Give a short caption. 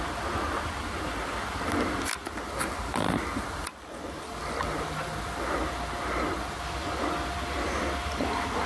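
Passenger train carriages rolling along the track and moving away, a rumble of wheels on rails that slowly fades.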